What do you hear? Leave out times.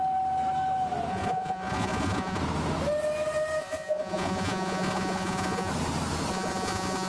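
Train horn and whistle signals over the steady rumble of a moving train.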